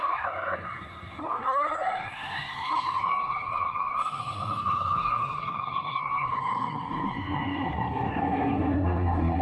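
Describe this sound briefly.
Fire engine pulling out with its engine running.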